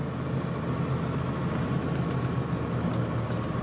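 Vehicle engine running with a steady low hum, heard on board as the vehicle drives along a gravel road.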